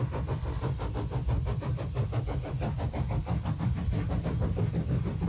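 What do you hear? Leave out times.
Toy train engine running along a wooden train-set track.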